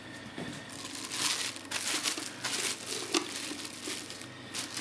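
Packaging being handled: plastic bags and cardboard crinkling and rustling in irregular bursts.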